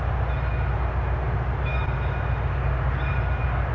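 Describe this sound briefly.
1920 Baldwin 0-6-0 steam locomotive standing with its train, venting steam: a steady hiss over a low rumble, with short faint high tones now and then.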